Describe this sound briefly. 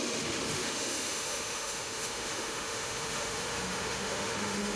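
Tata Signa dump truck's diesel engine running.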